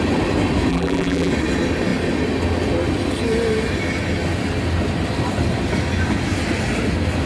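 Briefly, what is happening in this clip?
Cars of a long mixed freight train (covered hoppers, flatcars, gondolas) rolling past close by: steady noise of steel wheels on the rails.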